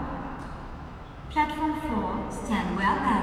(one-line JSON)
{"title": "Gare Aéroport Charles De Gaulle 2 - TGV - CDG airport – TGV station", "date": "2018-01-31 12:42:00", "description": "Large train station hall atmostphere, almost unmanned.Traffic noise from above. SNCF announcements and arrival of TGV on platform.\nAmbiance de gare vide. Bruit de trafic, venant de dessus. Annonces SNCF et arrivée du TGV sur le quai.", "latitude": "49.00", "longitude": "2.57", "altitude": "111", "timezone": "GMT+1"}